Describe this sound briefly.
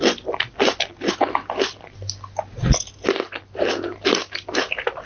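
Close-miked eating: a person biting and chewing food, with many sharp crackles and clicks from the mouth.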